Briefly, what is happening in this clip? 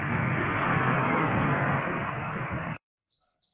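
Steady hiss of a wet street in the rain.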